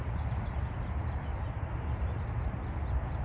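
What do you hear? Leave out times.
Steady outdoor background noise, mostly a low rumble, with a few faint, short, high chirps now and then.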